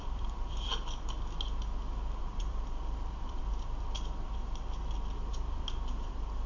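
Scattered small clicks and taps as hands handle and fit the cast-metal rear body section and small plastic light parts of a DeLorean model kit, over a steady low hum.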